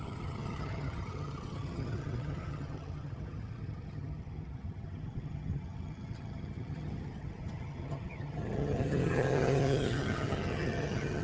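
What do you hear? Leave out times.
Street traffic: a low engine rumble.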